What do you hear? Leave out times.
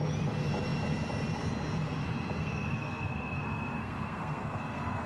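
Tail end of a BNSF double-stack container freight train rolling past and away: the steady rumble of wheels on rail fading slowly, with a thin, steady high whine running through it.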